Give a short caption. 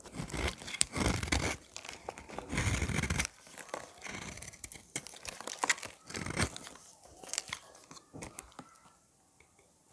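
Utility knife blade shaving curls off a bar of dry, partly painted soap: crunchy scraping strokes in quick succession.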